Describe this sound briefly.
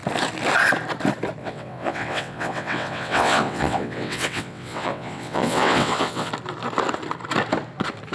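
Crinkling, rustling and tearing of shrink-wrap and a cardboard trading-card box being opened by hand, with scattered clicks as foil card packs are pulled out and set down in a stack.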